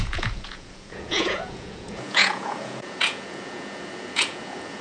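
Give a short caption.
A kitten meowing and chirping in a string of short calls, each rising and falling in pitch, with a few thumps between them.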